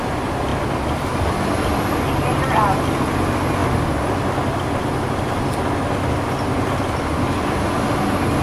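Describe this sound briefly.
Inside a 2010 NABI 40-SFW transit bus under way, with its Cummins ISL9 diesel engine running steadily under road and tyre noise. A few sharp clacks cut through.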